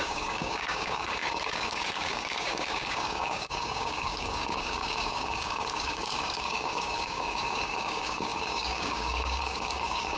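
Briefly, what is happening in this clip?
Water simmering in a small stainless-steel pan over an alcohol stove: a steady bubbling hiss.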